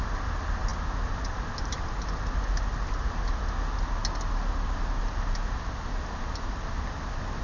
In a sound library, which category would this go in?
Soundscapes > Nature